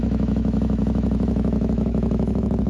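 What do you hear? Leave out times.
KTM 890 Adventure's parallel-twin engine running loud through an Arrow exhaust with no dB-killer and the catalytic converter removed. It idles steadily.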